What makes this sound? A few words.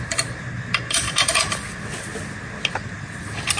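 hand tools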